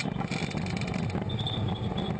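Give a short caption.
Off-road ATV engine running steadily under throttle on a rough dirt trail, heard close up from the machine itself.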